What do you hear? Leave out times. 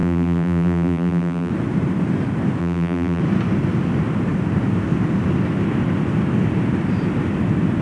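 Ocean surf breaking on a sandy beach, heard as a steady low wash of noise with no single wave standing out.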